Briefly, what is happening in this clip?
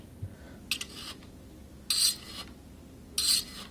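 Louet mini wool combs stroked through fine alpaca fiber, one comb's metal tines dragged through the fiber held on the other.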